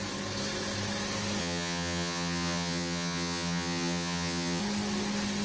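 Krone Big X 650 forage harvester cutting standing cereal with its X-Disc header, its engine and chopper running in a loud, steady drone with a low hum. The tractor towing the trailer alongside runs with it.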